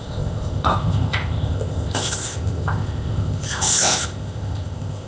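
Metal spoon scraping against a stainless steel bowl while a thick gravy is stirred, three short scrapes in the second half.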